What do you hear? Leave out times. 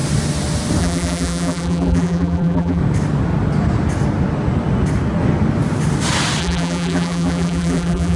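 Machinery of an automated sand-core-making line running with a steady hum, broken by bursts of compressed-air hiss.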